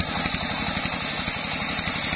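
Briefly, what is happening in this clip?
Homemade table circular saw, belt-driven by a stationary single-cylinder diesel engine, running steadily while ripping sengon wood planks. A high whine of the blade in the wood comes and goes several times as cuts start and end.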